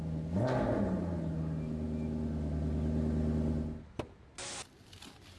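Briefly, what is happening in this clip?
Van engine revved repeatedly while standing: the pitch climbs and drops back several times over a steady idle.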